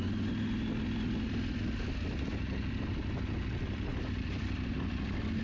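Motorcycle engine running steadily in third gear at low speed, about 20 km/h, on a dirt trail.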